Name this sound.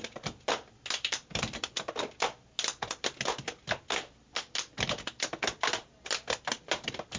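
tip boxes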